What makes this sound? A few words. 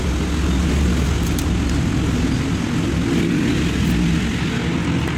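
engine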